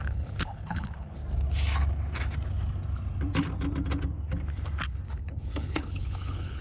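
Plastic fuel-sampler cup clicking and tapping as it is pushed up against an aircraft's wing fuel-sump drain valves to draw off fuel, over a steady low rumble.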